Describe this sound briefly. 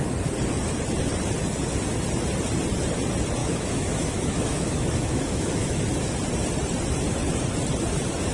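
Steady rush of river water pouring over a concrete weir and churning below it.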